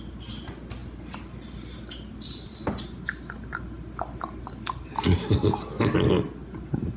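Hands handling a pipe-cleaner and spork craft at a table: scattered light clicks and rustles, then a louder run of crackling rustles and bumps about five to six and a half seconds in.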